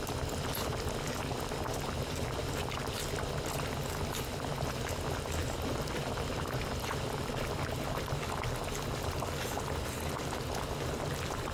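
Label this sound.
boiling broth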